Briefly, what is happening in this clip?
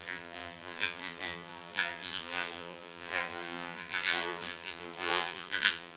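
Chopsticks clicking and scraping against a stainless steel tray, mixed with slurping and chewing of instant fried noodles, in close-miked mukbang style. The clicks are irregular, several of them sharp and loud.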